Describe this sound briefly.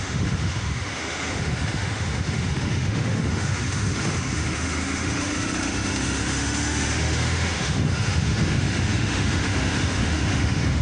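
Motorcycle engine running steadily while riding a winding hill road, with heavy wind rumble on the microphone.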